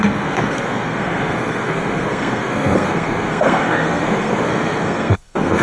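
Steady, even background noise of a large hall with a seated audience, with a few faint clicks, cutting off abruptly near the end.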